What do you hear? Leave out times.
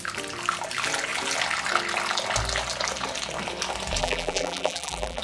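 Hot water poured in a steady stream into a cloth-lined glass bowl, splashing as it fills.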